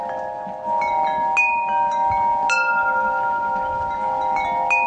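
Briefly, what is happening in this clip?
Chimes ringing.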